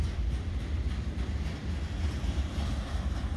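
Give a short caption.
Loaded freight flatcars rolling steadily past at close range: wheels running on the rails with a continuous low rumble and rattle.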